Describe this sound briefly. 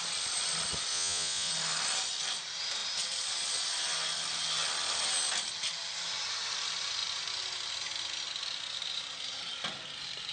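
Angle grinder cutting through metal, running continuously with a high, wavering whine as the wheel's speed shifts under load.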